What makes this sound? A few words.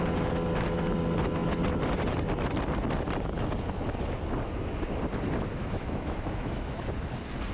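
outboard motor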